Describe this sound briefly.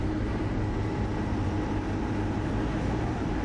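Diesel truck engines idling with a steady low hum.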